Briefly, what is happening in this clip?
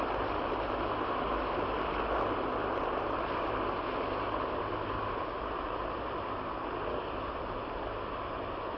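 A formation of military helicopters flying over, with a loud, steady rush of engine and rotor noise.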